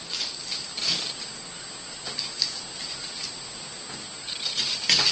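A knife cutting and prying into a soil-covered yacon crown, with faint scattered crackling and scraping of roots and soil. It gets busier near the end, with a couple of sharp clicks.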